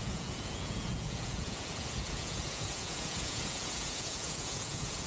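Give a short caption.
Wind noise from the airflow of paraglider flight rushing over the camera microphone: a steady, loud rush that is heaviest in the low rumble.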